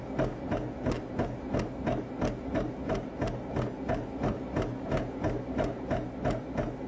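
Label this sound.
treadmill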